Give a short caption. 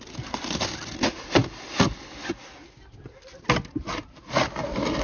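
A string of irregular knocks and clicks with scraping between them.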